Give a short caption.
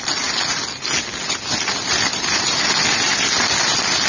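Poplar twig shaken by hand, its leaves giving a dense, crackling rustle.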